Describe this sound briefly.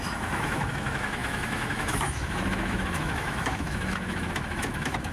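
Garbage truck engine revving to drive the hydraulic cart tipper as it lifts a wheeled trash cart and tips it over the hopper, with a few metal clanks.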